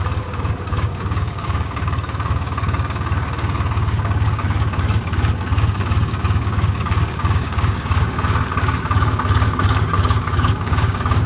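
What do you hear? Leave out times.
Swaraj tractor's diesel engine running while it tows a thresher.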